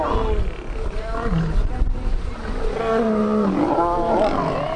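Male lions snarling and growling at each other in a scuffle: several rough, overlapping calls that rise and fall, over a low rumble in the first two seconds.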